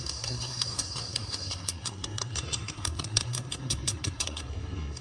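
Fine needle scraping cured green solder mask off the pads of a phone board's LCD connector: rapid, irregular scratchy clicks at about six a second that stop about four and a half seconds in, over a steady low hum.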